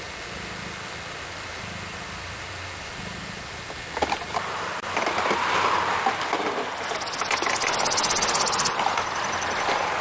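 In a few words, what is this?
cat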